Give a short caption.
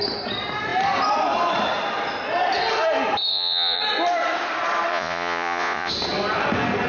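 Basketball game in a gym: the ball bouncing on the hardwood court, sneakers squeaking, and players and spectators shouting.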